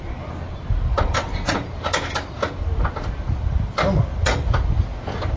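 Irregular metallic clicks and taps of a wrench working on a stripped battery hold-down bolt in a car's engine bay, about ten in all, over a low steady rumble.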